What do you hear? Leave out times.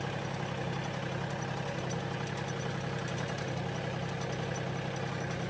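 John Deere tractor's diesel engine running steadily as the tractor drives slowly over a rough dirt track, heard up close from the driver's seat as a loud, even, low drone.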